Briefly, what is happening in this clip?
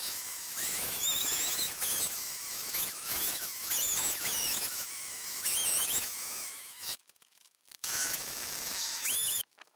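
Chainsaw running and cutting into a fresh pine log, its pitch wavering as the throttle is worked.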